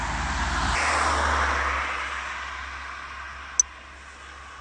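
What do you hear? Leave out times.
Road traffic: two vehicles drive past on the road, each swelling up and fading away.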